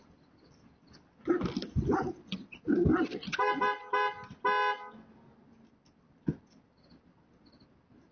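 Dog barking with a scuffle as a person scrambles onto a parked car, followed by a car horn sounding about five short blasts in quick succession.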